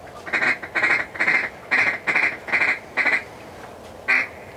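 Duck call blown in a quick, evenly spaced run of loud quacks, about seven in a row, then a pause and two more near the end.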